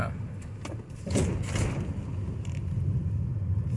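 Car interior road and engine rumble while driving, heard from inside the cabin, steady and low, with a brief louder rush about one and a half seconds in.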